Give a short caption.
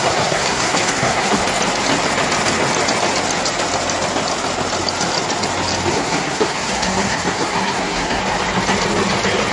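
Wire harness braiding machine running just after start-up: a fast, dense, steady clatter of its bobbin carriers circling the braiding track.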